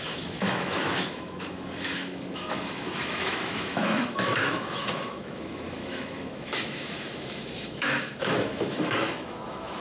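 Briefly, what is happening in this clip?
Grain being scooped from a wheelbarrow with a plastic bucket and poured into metal feed troughs: a scatter of knocks and clanks with short rushes of pouring grain.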